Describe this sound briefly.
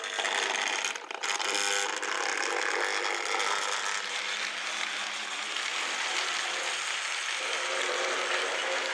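OO gauge model trains running on the layout's track: a steady whirring rattle of locomotive motor, gears and wheels on rail.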